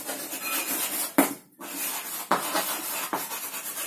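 Chalk writing on a blackboard: a run of scratchy strokes, with a brief pause about one and a half seconds in.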